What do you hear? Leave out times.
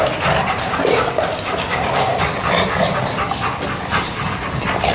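Several dogs play-fighting, with panting and dog vocalizations throughout, and many short clicks and scuffles from their rough play.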